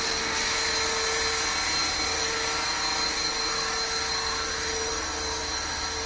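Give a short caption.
Radio-controlled model helicopter hovering low, its motor and rotor giving a steady high whine over the buzz of the spinning blades.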